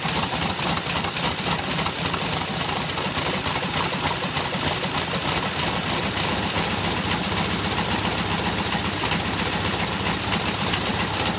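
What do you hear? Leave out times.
Stinson L-1's Lycoming R-680 nine-cylinder radial engine running steadily at idle just after starting. It runs cleanly now that the distributor drives have been reset 180 degrees to match the timing at the front of the engine.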